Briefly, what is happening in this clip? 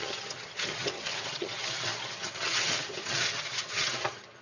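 A plastic casting mould being pried and peeled off a cured epoxy-resin and wood blank.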